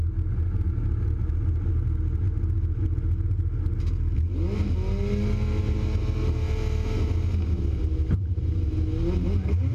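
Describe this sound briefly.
A Peugeot 106 race car's Honda 1000 cc engine, heard on board.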